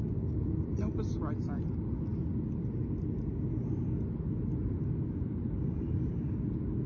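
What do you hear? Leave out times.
Steady, loud rumble of a Southwest Boeing 737's jet engines and rushing air heard inside the passenger cabin as the plane climbs out after takeoff.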